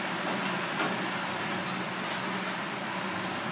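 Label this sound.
ladle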